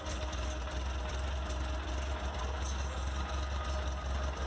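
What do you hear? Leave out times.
Modified 2.3-litre air-cooled VW flat-four engine with twin Weber carburettors idling steadily, with a deep, uneven low rumble.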